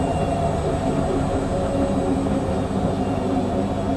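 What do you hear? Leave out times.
Several Hotpoint washing machines running spin-only cycles together, a steady motor hum made of several overlapping tones, some drifting slightly in pitch.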